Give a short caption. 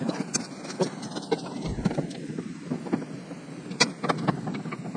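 Scattered metal clicks and knocks of hand work on a truck's windshield wiper arms and linkage, with a few bursts of low rumble.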